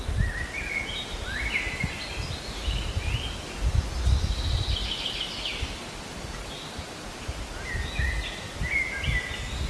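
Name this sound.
birds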